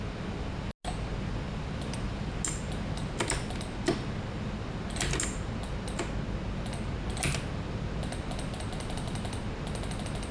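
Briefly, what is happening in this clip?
Computer keyboard keys being pressed: scattered sharp clicks.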